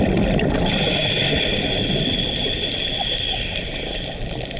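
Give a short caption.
Scuba diver breathing through a regulator underwater.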